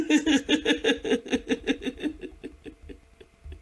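A woman laughing: a quick, rhythmic run of laughs, loudest at the start and trailing off about three seconds in.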